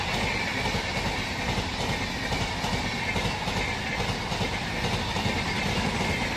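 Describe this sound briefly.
LHB passenger coaches passing at high speed, steel wheels on rail making a steady loud din with rapid clicks over rail joints.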